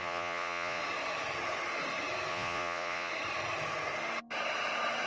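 Electric hand mixer running steadily, its twin beaters whipping cream in a plastic bowl. The sound cuts out for an instant about four seconds in, then carries on.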